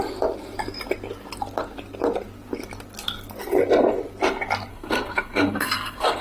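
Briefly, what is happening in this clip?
A person chewing food close to the microphone, with irregular wet mouth smacks and clicks.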